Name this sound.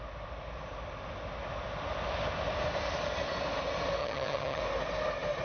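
freight train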